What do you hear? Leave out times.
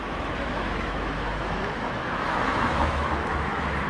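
City street traffic: a steady rumble of road vehicles.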